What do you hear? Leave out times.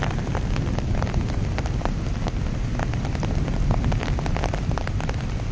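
Steady heavy rain, with countless separate drop taps over a continuous low rumble.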